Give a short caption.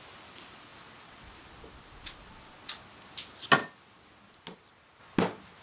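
A knife cutting raw lamb on a wooden cutting board.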